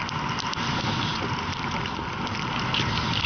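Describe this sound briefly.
Skis running through powder snow: a steady rushing hiss.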